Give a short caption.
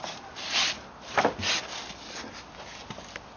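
Mortar being squeezed out of a grout bag onto a concrete balustrade base.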